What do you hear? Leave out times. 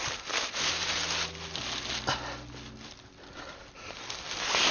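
Steady rustling and crinkling of clothing and brush rubbing close against the microphone as a person scrambles up a brushy slope, with a few knocks of footsteps and gear.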